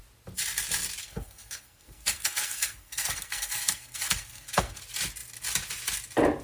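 Meat chopper tool working through raw ground sausage in a skillet: irregular clicks, taps and scrapes as it strikes the pan and breaks up the meat.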